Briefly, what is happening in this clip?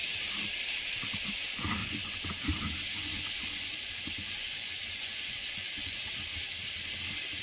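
Steady high hiss.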